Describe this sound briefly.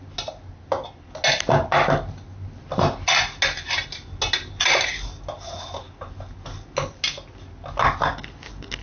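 Irregular short clinks and taps from a steel plate as hands press and spread gram-flour dhokli dough flat in it.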